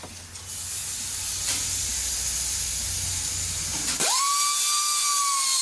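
Pneumatic grinder clearancing the upper control arm where it was contacting the subframe. For about four seconds there is a steady hiss with a low drone. Then the tool spins free in a high, steady whine that starts to drop in pitch at the very end.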